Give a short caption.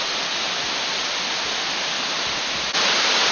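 Water of the Holchen waterfall rushing as a steady noise.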